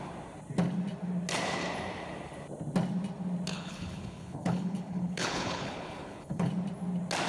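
Cricket bat striking balls fed by a bowling machine: sharp knocks about every couple of seconds, each ringing on in a large hall.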